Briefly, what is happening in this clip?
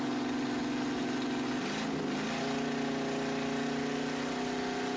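Chevy 350 small-block V8 running.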